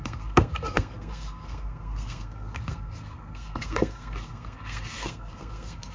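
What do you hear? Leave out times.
Hands handling packaging and small gadgets during an unboxing: scattered clicks, taps and rubbing.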